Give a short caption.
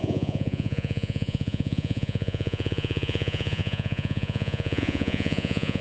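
Motocross dirt bike engine revving up and down as the rider accelerates and shifts around the track, heard close from the bike-mounted camera.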